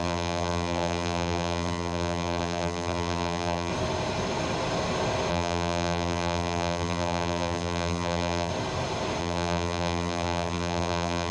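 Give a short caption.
Aero L-29 Delfín's single turbojet engine and rushing airflow heard from inside the cockpit in cruise: a loud, steady roar with a constant whine, unchanging in pitch and level.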